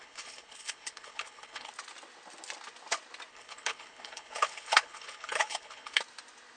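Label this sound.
kitchen handling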